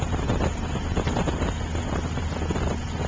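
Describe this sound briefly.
Light aircraft's engine and propeller droning steadily, heard from inside the cabin with a loud rush of air.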